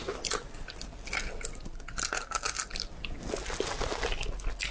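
Close-up eating sounds of spicy snails: chewing and crunching, with many irregular sharp clicks as a snail is worked with the fingers at the mouth.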